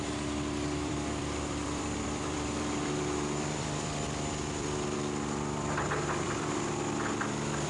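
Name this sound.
boat engine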